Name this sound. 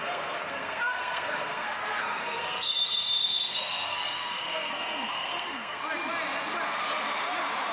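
whistle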